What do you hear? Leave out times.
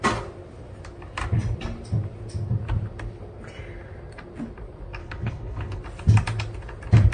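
Irregular small clicks and taps of the face-mask clips and screw hardware against a Schutt F7 football helmet's shell as a clip screw is turned tight.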